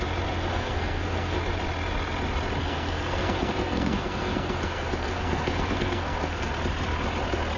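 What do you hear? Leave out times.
KTM enduro dirt bike engine running as the bike is ridden along a trail, with changing revs and the bike rattling. In the later part, more frequent sharp knocks come through as the bike crosses loose rocks.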